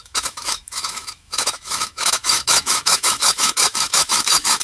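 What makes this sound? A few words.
bow saw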